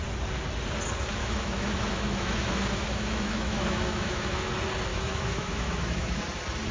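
Hexacopter drone's propellers buzzing steadily as it flies overhead.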